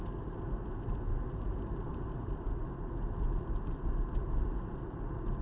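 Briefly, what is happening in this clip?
Steady road and engine noise heard from inside the cabin of a moving car cruising at city speed.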